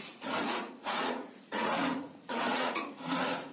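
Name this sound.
plaster scraping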